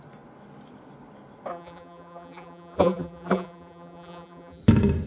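Scattered knocks and clinks of tableware being handled on a table: a glass sauce bottle and a ceramic rice bowl. There is a pair of sharper knocks about two and a half seconds in and a heavier knock about four and a half seconds in.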